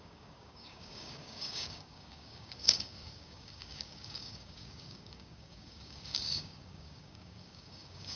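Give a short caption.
Scattered rustling and light clicks of movement through leaf litter and undergrowth.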